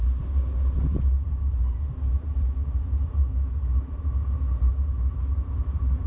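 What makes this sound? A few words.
diesel heater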